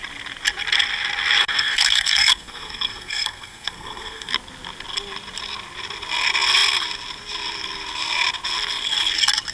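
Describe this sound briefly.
Scraping and rattling of a camera rig underwater.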